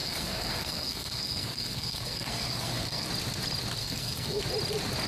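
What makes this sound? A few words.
cricket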